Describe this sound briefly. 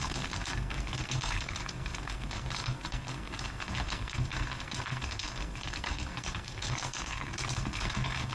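Typing on a computer keyboard.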